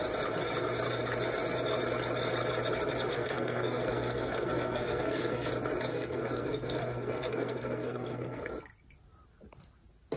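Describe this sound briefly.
Keurig single-cup coffee maker brewing: its pump hums steadily while coffee streams and drips into a glass mug.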